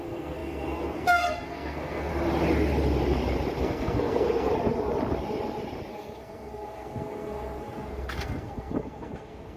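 A locomotive sounds one short horn blast about a second in, then passes close by with engine and wheel noise that swells and fades away.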